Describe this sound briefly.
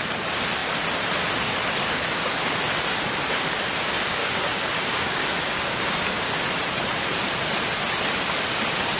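Steady rushing of a mountain river's whitewater rapids and waterfall.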